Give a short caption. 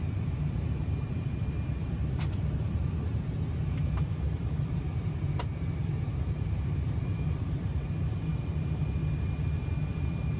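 Steady low rumble on the flight deck of a Fokker 100 jet airliner on approach, from airflow and its rear-mounted Rolls-Royce Tay turbofans.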